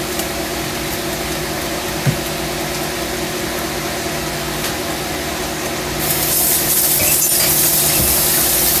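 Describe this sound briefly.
Electric stand mixer running on low speed, its beater turning through thick pound cake batter to blend in the just-added extracts.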